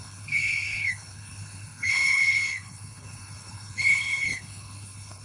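Captive young bird of prey calling three times: a high, clear whistle of about half a second to under a second, each dipping slightly in pitch at its end, repeated roughly every two seconds.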